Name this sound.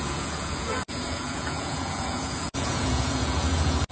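frying food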